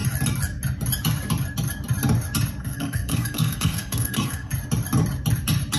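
Raw eggs being beaten in a glass measuring cup, the utensil clicking against the glass in a quick, even rhythm of about six strokes a second.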